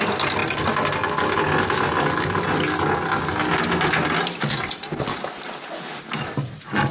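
A wrench working the brass fitting on a main water shutoff valve: metal clicking and scraping. A steady hiss runs through the first half and stops about four seconds in, leaving scattered clicks and knocks.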